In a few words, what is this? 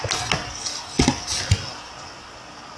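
keyboard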